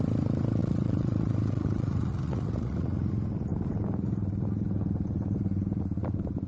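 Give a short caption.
Motorcycle engine running under way, heard close up, its pitch stepping up and down several times as the speed changes.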